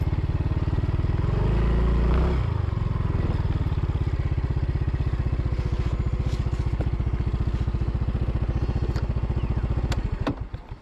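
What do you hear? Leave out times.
Yamaha motor scooter's small engine running steadily while riding, under a heavy low rumble of wind on the microphone.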